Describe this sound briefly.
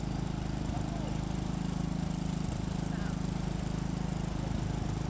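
An engine running steadily at an even pitch.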